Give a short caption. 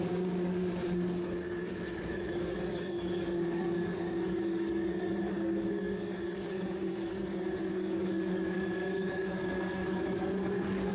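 A CN freight train of tank cars and covered hoppers rolling past on steel rails with a continuous rumble.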